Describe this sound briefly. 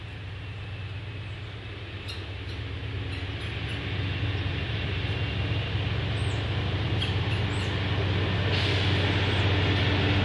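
Diesel locomotive of a passenger train: after a brief stretch of the train running past, its engine drone is heard approaching, growing steadily louder.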